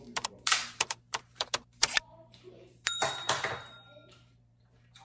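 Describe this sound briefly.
Crab shell being cracked and snapped apart by hand: a run of sharp cracks.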